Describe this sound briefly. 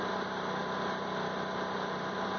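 Valmet 603S feller buncher's diesel engine running steadily as its hydraulics work the felling head.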